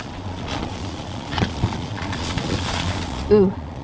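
Steady low hum of shop background, with a few faint knocks and rustles as ripe plantains are sorted by hand in a cardboard box. A woman says "ooh" near the end.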